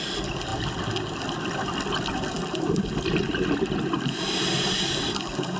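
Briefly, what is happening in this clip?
A scuba diver breathing through a regulator underwater.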